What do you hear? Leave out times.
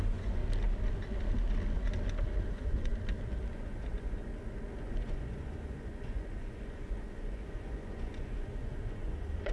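Steady wind and road rumble on a bicycle-mounted camera riding alongside a queue of slow-moving cars and a bus, with a few sharp clicks and rattles from the bike.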